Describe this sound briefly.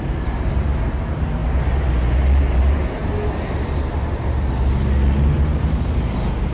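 Subway train noise in a station.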